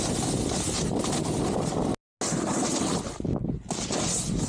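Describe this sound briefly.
Wind rushing over the microphone and a snowboard sliding and scraping over snow while riding downhill at speed.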